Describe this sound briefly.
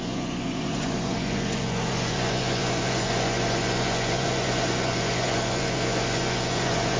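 2006 Nissan Altima's 2.5-litre four-cylinder engine idling steadily, running smoothly with no revving.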